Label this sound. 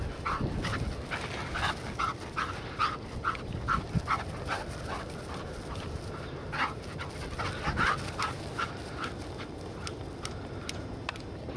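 dog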